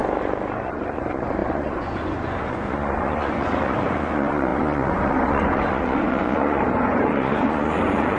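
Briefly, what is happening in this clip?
Four military helicopters flying past overhead in formation: a steady, loud drone of rotors and turbines with a rapid rotor beat.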